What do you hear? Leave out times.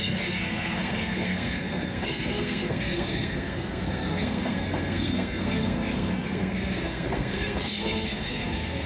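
Class 221 Super Voyager diesel multiple unit moving slowly through a station, with a steady low hum from its underfloor diesel engines. Its wheels squeal on the rails in thin high tones, with scattered clicks from the track.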